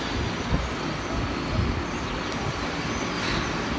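Steady low rumble of distant city noise, without clear separate events.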